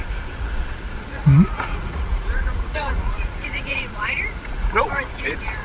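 Indistinct, faint chatter of several people in a raft, with a steady low rumble underneath.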